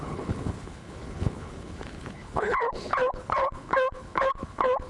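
A series of seven turkey yelps starting about two and a half seconds in, about two a second. Each note drops sharply from high to low and breaks off short.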